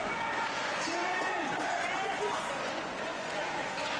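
Several spectators' voices shouting and calling at once in an ice arena, indistinct and overlapping, over a steady noisy din.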